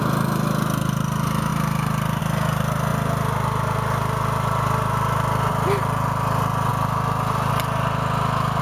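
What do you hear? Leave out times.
Craftsman riding lawn tractor with a hydrostatic transmission, its engine running steadily as it drives through deep mud.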